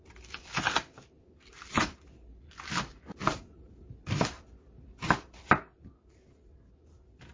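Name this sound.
water tap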